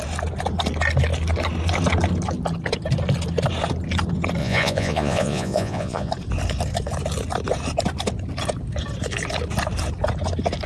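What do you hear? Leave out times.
A Bullmastiff eating dehydrated meat treats off a plate.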